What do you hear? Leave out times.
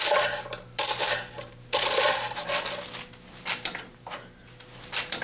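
A knife cutting through grilled bread on a wooden cutting board.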